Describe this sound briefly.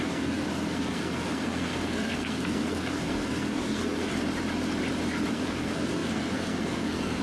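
Steady mechanical drone of a broiler shed's machinery, with a few faint chick peeps over it.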